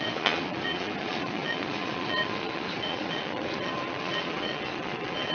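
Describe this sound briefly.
Steady rushing background noise of a room, with faint short high tones sounding now and then at a few different pitches.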